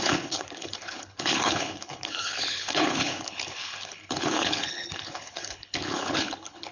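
Metal spoon stirring a thick, wet mix of yogurt, boiled chickpeas, potato and soaked fried dumplings in a plastic bowl: about six scraping, clinking strokes, one every second or so.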